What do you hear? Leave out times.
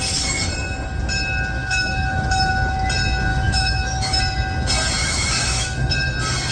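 GE 25-ton diesel locomotive moving slowly, its bell ringing with evenly repeated strikes over the low, steady running of its diesel engine.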